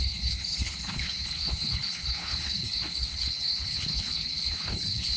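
Night insects trilling steadily in a continuous high, pulsing chorus, with faint rustling of banana leaves being folded by hand.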